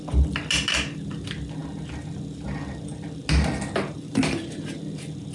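Handling a steel-cased mortice sash lock and small hand tools: a handful of light clicks and knocks, the loudest about three and a half seconds in.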